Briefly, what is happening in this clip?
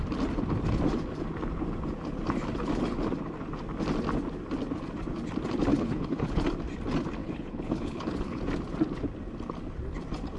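Crossfire HJ250 dirt bike engine running as it rides over a loose rocky track, with continual clattering and knocking from the tyres and chassis over the stones.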